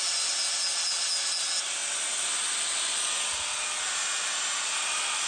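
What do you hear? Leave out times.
Power tool running steadily.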